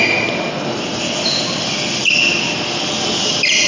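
Sports shoes squeaking on the badminton court floor: a few short, high-pitched squeaks as players shift their feet, with a sharp knock near the end.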